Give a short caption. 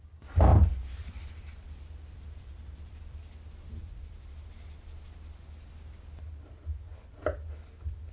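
Kitchen handling sounds while a baked cheesecake is finished.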